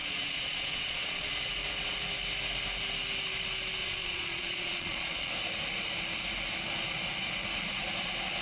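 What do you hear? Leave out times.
Sportbike engine running at track speed with a steady rushing hiss, its note slowly rising and falling.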